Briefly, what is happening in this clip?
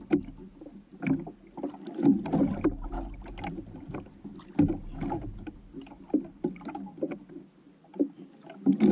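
Sea water lapping and slapping against the hull and outrigger floats of a small outrigger canoe, with irregular surges and many short clicks and knocks of rod-and-reel handling as a fish is reeled in.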